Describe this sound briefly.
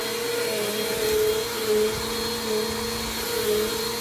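Bissell PowerForce Compact Turbo upright vacuum (6.2-amp motor) running while being pushed back and forth over carpet on a test run after repair.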